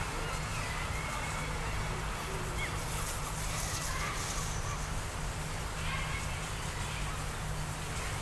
Soundscapes > Urban
AMBPark People, birds, and park work in the urban old cemetery, Malmö, Sweden
Recorded 09:51 18/07/25 In the old cemetery in the middle of Malmö. People walk on the gravel paths such as a family. There’s park work including a person cleaning a lawn mower. It then starts to get driven into the shed. Pigeons, seagulls, magpies and a far off crow sound. Traffic ambience from the streets are heard. At the end of the recording a branch falls on the tree above and lands right in front of the microphone. Zoom H5 recorder, track length cut otherwise unedited.
Ambience, City, Crow, Doves, Flying, Gravel, Graveyard, Magpie, Malm, Morning, Park, Path, People, Sweden, Urban